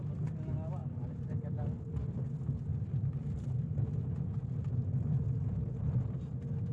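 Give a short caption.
Steady low rumble of a moving vehicle's engine and road noise, heard from inside the vehicle, with faint indistinct voices now and then.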